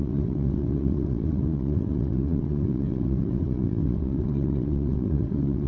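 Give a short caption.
Cabin noise of a Boeing 737-700 at takeoff thrust just after liftoff: its CFM56-7B turbofan engines and the rushing air give a loud, steady low rumble heard from inside the cabin.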